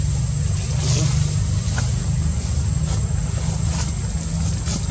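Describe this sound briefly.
Outdoor ambience: a steady high-pitched insect drone over a low rumble, with scattered faint clicks.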